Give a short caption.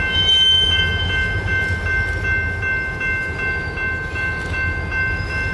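Freight train cars rolling past, their wheels clacking over the rail joints in a steady rhythm over a low rumble.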